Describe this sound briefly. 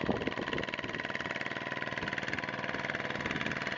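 Kubota ZT155 power tiller's single-cylinder diesel engine running steadily as the tiller pulls its trailer through sticky mud, with occasional knocks.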